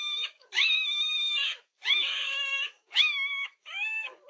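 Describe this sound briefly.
Young Norwegian Buhund puppies squealing and crying.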